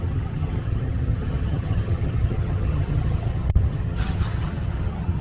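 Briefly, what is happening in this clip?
Street traffic: a motor vehicle's engine running as it passes on the street.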